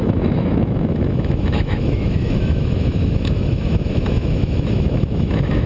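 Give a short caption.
Steady rush of airflow over the microphone of a rigid-wing hang glider in flight: a heavy, even low rumble with a few faint crackles.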